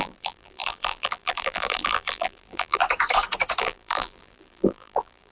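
Typing on a computer keyboard: a quick run of keystrokes lasting about four seconds, then two more single taps near the end.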